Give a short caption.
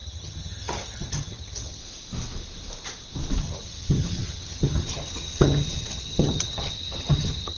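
Steady high-pitched chirring of crickets, with irregular footsteps and knocks on wooden boards.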